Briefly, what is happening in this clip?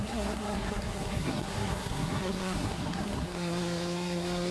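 DJI Phantom 2 quadcopter's electric motors and propellers running with a steady hum, the pitch shifting up and down several times.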